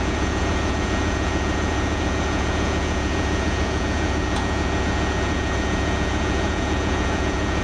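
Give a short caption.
Heavy diesel engine idling steadily, a deep even rumble with a thin steady whine above it.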